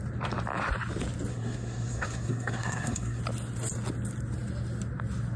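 Small clicks and a short rustle of wires and plastic connectors being handled, over a steady low hum.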